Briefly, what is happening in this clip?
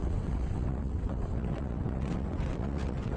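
Storm wind buffeting the microphone over heavy, rough sea: a loud, steady roar of wind and breaking waves.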